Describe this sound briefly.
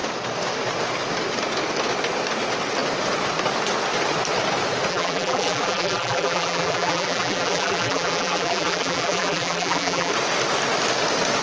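Model trains running on the layout's track: a steady rattling hiss of wheels and motors that grows slowly louder as the trains come by, with an odd sharp click.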